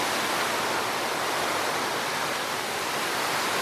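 Rain falling on a black plastic tarp roof, a steady even hiss.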